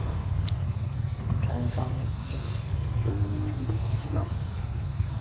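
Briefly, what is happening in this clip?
Forest insects droning in a steady, high-pitched chorus over a low rumble.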